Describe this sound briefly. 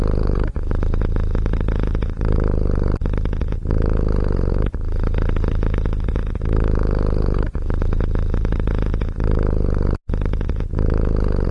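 Domestic cat purring.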